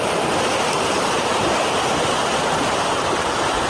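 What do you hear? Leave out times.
A few soft low thumps.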